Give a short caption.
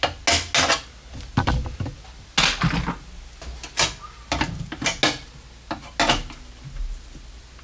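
Sharp metal taps and clinks on a steel electrical panel enclosure as a knockout is being worked out for a cable connector.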